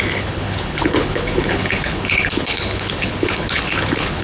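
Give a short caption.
Close-miked chewing and biting of spicy beef bone marrow: irregular wet mouth clicks and smacks, with quieter stretches between them.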